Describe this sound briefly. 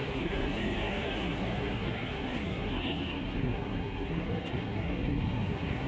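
Steady road traffic noise on a busy city street as a city bus approaches.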